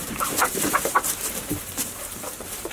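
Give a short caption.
A flock of chickens clucking while feeding.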